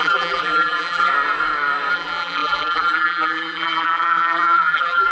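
Dirt bike engine running hard under the rider. Its revs dip and climb back shortly after the start and again near the end.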